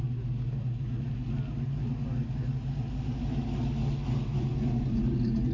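Classic car engines running in a line-up, with a red mid-1950s Chevrolet driving slowly past close by. Its engine grows louder around three and a half to four and a half seconds in as it goes by.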